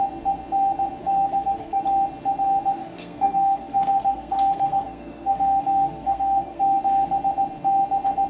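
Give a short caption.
Morse code (CW) of W1AW's ARRL bulletin broadcast, heard through a shortwave receiver: a single whistling tone keyed on and off in dots and dashes at a steady pace, over faint radio hiss with a few crackles of static.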